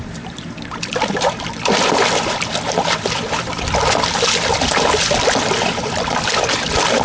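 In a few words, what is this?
water splashing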